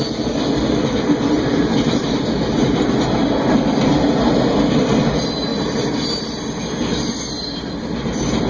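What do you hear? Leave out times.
Freight train cars rolling past: a steady rumble of steel wheels on rail, with clicking over the rail joints and occasional high wheel squeals.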